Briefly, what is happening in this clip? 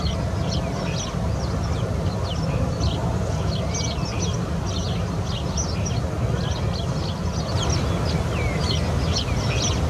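Small songbirds chirping.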